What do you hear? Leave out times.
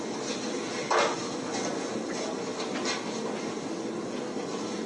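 A few sharp knocks.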